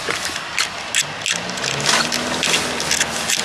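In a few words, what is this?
clicks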